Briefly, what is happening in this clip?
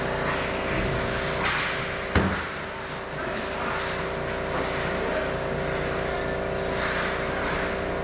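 Indoor ice rink during a hockey game: a steady mechanical hum of several fixed pitches underlies scattered scrapes of skates and clacks of sticks on the ice.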